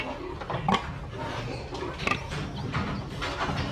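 Indoor pig barn sound: a steady mechanical hum, with a few short knocks or clanks, around a sow in a metal farrowing crate.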